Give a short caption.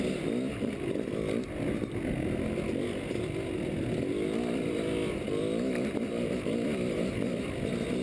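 Yamaha dirt bike engine, heard close from on the bike, revving up and falling back again and again as the rider works the throttle over rough trail.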